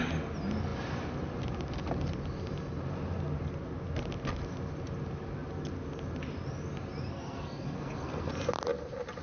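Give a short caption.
Car interior cabin noise while driving: a steady low engine and road rumble.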